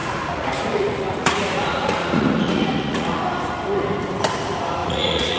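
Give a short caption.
Badminton rackets striking shuttlecocks: sharp, irregular hits from several courts, echoing in a large hall, with people's voices in the background.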